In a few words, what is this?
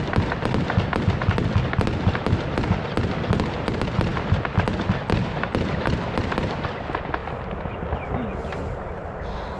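fireworks cake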